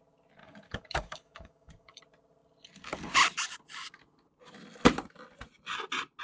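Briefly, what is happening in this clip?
An action-figure window box being opened by hand: cardboard flaps and tabs scraping and tapping, and a clear plastic packaging tray rattling and crinkling as it is slid out and handled, in irregular clusters of clicks and rustles.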